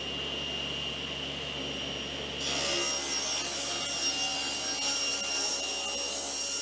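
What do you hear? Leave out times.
JET cabinet table saw running with a steady high whine.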